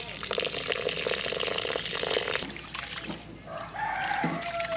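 Water pouring from above onto raw rice in a large aluminium pot for the first two and a half seconds or so, then rice being swished by hand in the water. A rooster crows once near the end, in one long call that falls in pitch.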